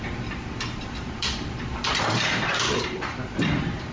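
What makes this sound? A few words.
hoist chain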